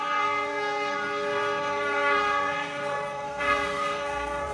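A train locomotive's horn sounding one long held blast, which grows louder and brighter about three and a half seconds in and eases off just before the end.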